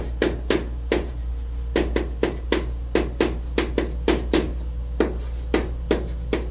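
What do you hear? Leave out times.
Chalk writing on a green chalkboard: a quick irregular run of short taps and scrapes as each stroke of the letters is drawn, a few strokes louder than the rest.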